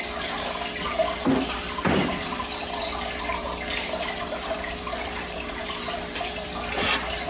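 Two sharp knocks about half a second apart as a ceramic coffee mug and other breakfast things are set down on a hard dining tabletop, with a fainter knock near the end, over a steady low hum and hiss.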